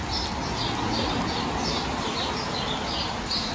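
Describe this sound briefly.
Small birds chirping in a rapid stream of short, high calls over a steady outdoor background.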